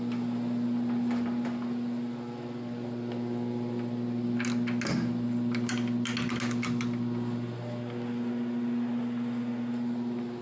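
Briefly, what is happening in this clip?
A steady low electrical hum.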